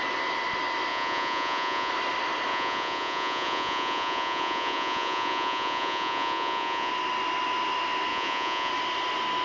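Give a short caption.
Steady cockpit noise of a Tu-22 bomber in flight: an even rush of air and jet engine noise with a steady high whine, unchanging throughout.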